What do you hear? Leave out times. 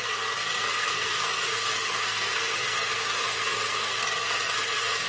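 A faint, steady hum that stays the same throughout, with no separate knocks or steps standing out.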